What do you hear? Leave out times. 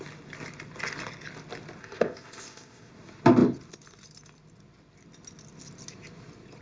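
A bunch of keys on a key ring jingling and clicking as they are handled and sorted through.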